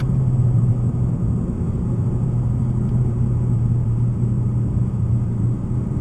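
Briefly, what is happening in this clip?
In-cabin sound of a stock 2012 Mitsubishi Lancer ES's four-cylinder engine lapping a racetrack. The engine note holds steady through the corners.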